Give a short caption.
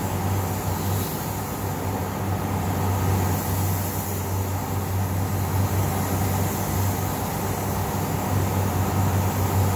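Steady hiss of a gravity-feed spray gun spraying car paint, over a constant low hum and drone from the spray booth's air handling.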